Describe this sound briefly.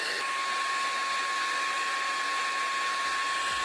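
Handheld hair dryer running steadily, a constant whine over a rush of air, blowing hot air onto vinyl wrap to soften it onto the rifle.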